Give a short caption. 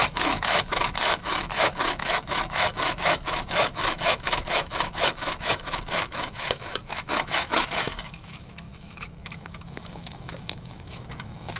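Handmade bucksaw cutting through wood in quick, even back-and-forth strokes.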